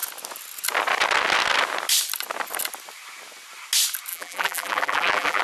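Mosin-Nagant 91/30 bolt-action rifle firing 7.62×54mmR surplus ammunition: four sharp shots about two seconds apart. The bolt is worked between shots, heard as a second or so of rattling before the next shot.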